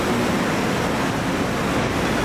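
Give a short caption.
Steady, loud rushing noise of woodworking-factory machinery, with a few dull thumps along the way.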